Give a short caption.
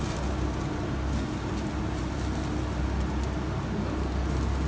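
Commercial gas grill burners running with a steady rush, yakitori skewers sizzling and charcoal crackling faintly over them, and a steady low hum underneath.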